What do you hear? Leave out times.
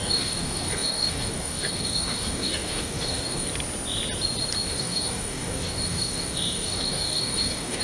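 Songbirds singing faintly in the forest.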